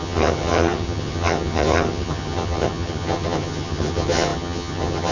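Ballpoint pen sketching on sketchbook paper: faint, quick scratchy strokes, several in the first two seconds and a couple more later.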